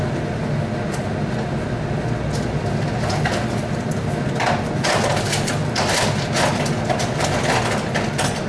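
Cutlery drawer being rummaged through for chopsticks: scattered clinks and knocks of utensils over a steady low hum.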